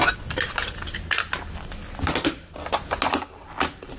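Hockey trading cards being handled and shuffled by hand: a series of irregular sharp clicks and clacks as the cards knock together, with a quick cluster a little past the middle.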